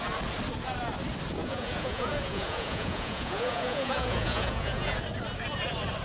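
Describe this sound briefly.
Outdoor crowd babble: many people talking at once, no single voice standing out.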